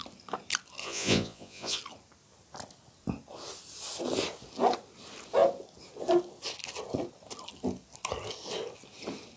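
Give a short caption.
Close-miked chewing and biting of spicy instant noodles and spiced boiled potatoes, with many irregular wet mouth clicks and smacks.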